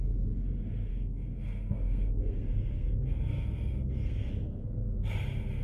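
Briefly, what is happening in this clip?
A man gasping and breathing hard in a run of short, sharp breaths over a steady low rumble.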